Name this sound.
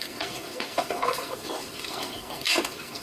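wood chopping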